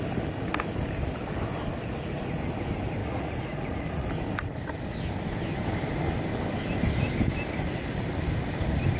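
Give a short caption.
Open-air ambience.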